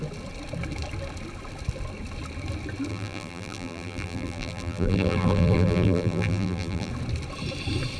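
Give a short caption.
Scuba diver breathing through a regulator underwater.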